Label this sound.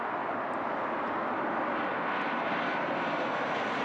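jet airliner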